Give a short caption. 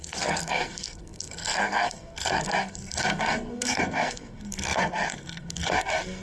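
Kitchen knife slicing spring onions on a wooden chopping board.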